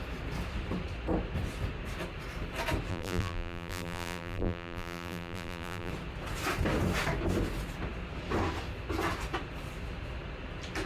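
Irregular knocks, taps and rubbing of objects being handled on a table, one every second or two, the sharpest about a second in and a cluster near the middle, over a low steady hiss.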